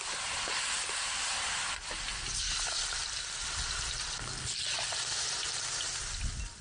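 Food frying in a wok: ground beef stirred with a metal spatula, then battered kangkong (water spinach) leaves deep-frying in bubbling oil, with a dense steady sizzle. The sizzling cuts off about six and a half seconds in, leaving a few sharp clicks.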